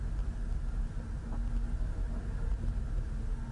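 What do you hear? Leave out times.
Steady low rumble of a car's engine and road noise, heard from inside the moving vehicle.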